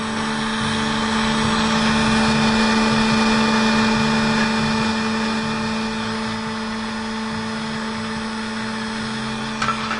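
Brushless motor running steadily at speed, a steady electric hum that swells slightly a couple of seconds in and eases back, with a short tick near the end. Its rotor has been balanced with tape and it runs smoothly.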